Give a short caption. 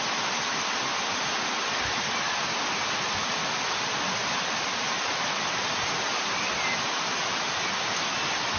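Steady, even hiss of rain falling on trees and grass.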